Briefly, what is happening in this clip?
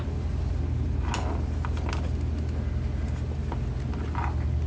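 Scattered clicks and light knocks as a plastic-and-metal pistol crossbow and its bowstring are handled and fitted together, over a steady low hum.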